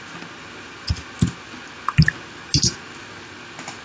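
About six sharp computer-keyboard keystrokes, typing a short name, between about one and three seconds in over near silence.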